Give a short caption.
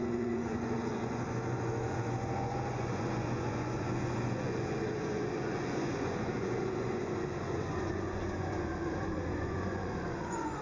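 Cabin sound of a moving dieselized New Flyer C40LF city bus: its Detroit Diesel Series 50 engine and Allison automatic transmission drone steadily as the bus drives, with a couple of light clicks along the way.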